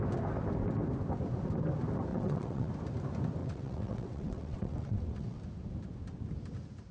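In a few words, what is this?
thunderstorm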